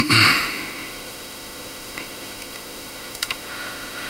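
A man's short, breathy vocal sound into a close microphone at the start, then near silence with two faint clicks about three and a half seconds in.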